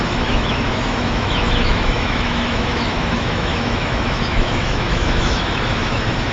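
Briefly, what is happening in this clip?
Outdoor ambience: a steady low hiss with a few short, faint high chirps now and then.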